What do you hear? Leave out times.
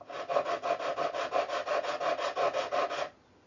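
Hand sanding of a wooden deck edge with sandpaper on a sanding block.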